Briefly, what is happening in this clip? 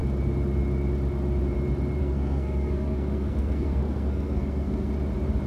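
Steady road noise and engine hum heard from inside a car's cabin while it drives along an expressway, with a low rumble throughout and a faint high steady whine at times.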